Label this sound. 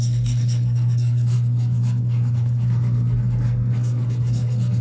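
marker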